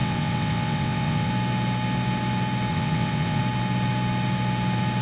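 Steady in-flight cockpit noise of a Cirrus SR22 in cruise: an even engine and propeller drone under a hiss, with a thin high tone held level.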